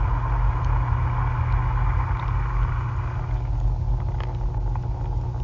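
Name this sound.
dishwasher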